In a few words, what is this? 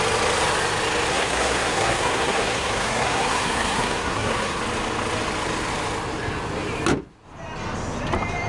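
car engine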